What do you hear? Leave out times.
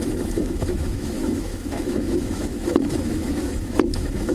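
OC-6 outrigger canoe under paddle: a steady low rush of water and wind on the boat-mounted camera.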